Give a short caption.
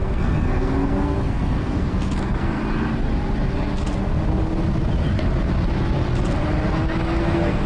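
A pack of sports racing cars' engines running together, many engines at once with pitches rising and falling as they rev.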